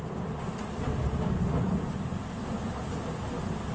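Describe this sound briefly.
Steady rain.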